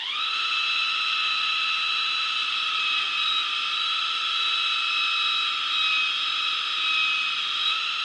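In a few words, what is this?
belt grinder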